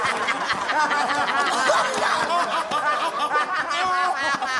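A group of men laughing together, many voices overlapping in continuous, hearty laughter.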